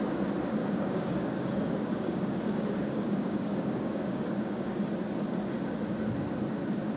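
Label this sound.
cricket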